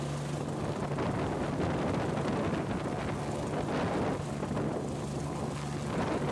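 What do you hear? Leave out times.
Hovering helicopter's rotor and engine running steadily and loudly, with rotor downwash blowing across the microphone.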